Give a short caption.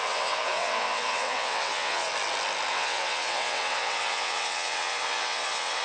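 Farm-stock John Deere diesel tractor running hard and steady under full load while dragging a weight-transfer pulling sled down the track.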